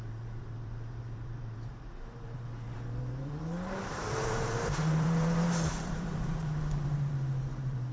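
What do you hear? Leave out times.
Audi A3 engine and exhaust under repeated acceleration.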